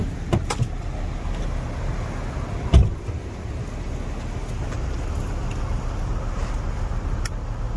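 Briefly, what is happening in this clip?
Steady low traffic noise from cars passing on the road.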